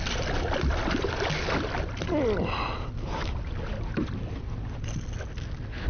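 Water splashing and sloshing against a kayak hull, with scattered knocks and clatter of gear on the boat, as a caught catfish is handled at the waterline.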